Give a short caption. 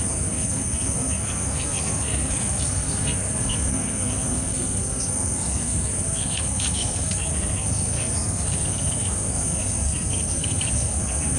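A steady, high-pitched chorus of insects.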